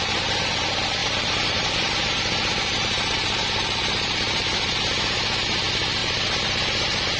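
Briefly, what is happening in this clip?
Sawmill band saw driven by a diesel engine, running steadily as its blade cuts lengthwise through a wadang log.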